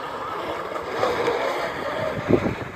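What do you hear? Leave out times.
Radio-controlled fast electric model boat running across the water: a steady motor-and-propeller whine with spray hiss.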